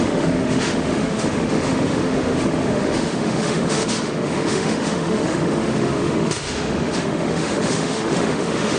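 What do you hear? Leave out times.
Burning pickup truck being doused with a fire hose: a loud, steady rush of water spray and fire, broken by sharp pops and cracks.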